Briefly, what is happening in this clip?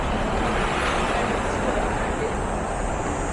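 Downtown street traffic: a steady wash of passing cars.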